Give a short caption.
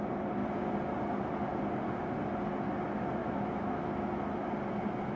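Toaster reflow oven running with a steady hum while it heats a circuit board through the soak stage toward reflow.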